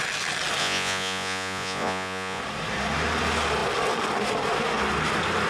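Police cruiser pulling away from the roadside and driving off, its engine and tyres running on the road, with a low rumble partway through. A single sharp click about two seconds in.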